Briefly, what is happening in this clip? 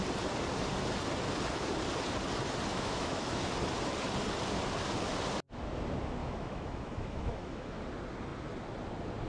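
Rushing water of a rocky mountain stream and small waterfall, a loud steady rush.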